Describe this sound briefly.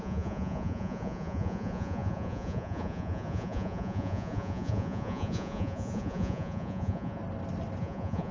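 Double-decker bus running on the road.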